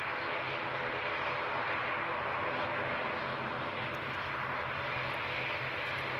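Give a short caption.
An ATR 72-500's twin Pratt & Whitney Canada PW127 turboprop engines running at low taxi power: a steady propeller drone and turbine whine with several held tones.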